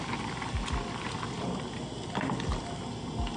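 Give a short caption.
Soup bubbling in a small saucepan on a gas stove, with a few sharp clicks and knocks as ingredients go in and a wooden spoon stirs.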